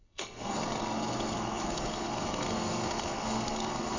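A steady buzzing noise with a low hum beneath it, switching on with a click just after the start and running unchanged.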